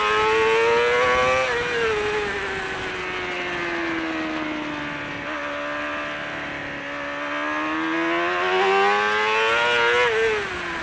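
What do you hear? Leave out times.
Kawasaki ZXR400 racing motorcycle's inline-four engine at racing revs, the pitch climbing hard under acceleration and dropping sharply at each gear change.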